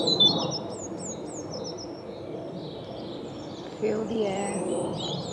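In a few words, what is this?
birds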